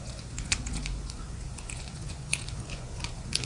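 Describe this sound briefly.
Long acrylic fingernails fast-tapping on a small round black plastic case, making faint, rapid, irregular clicks.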